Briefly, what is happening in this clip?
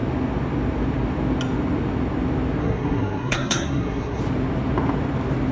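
Metal spoons clinking against ceramic bowls and a plate.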